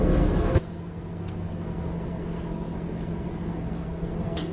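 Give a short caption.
Scania K94IB coach heard from inside the passenger saloon: the rear engine running with the ZF automatic gearbox whining.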